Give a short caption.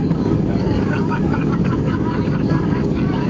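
Airbus A319's twin jet engines at takeoff thrust, heard from inside the cabin over the wing: a loud, steady noise through the takeoff roll and lift-off.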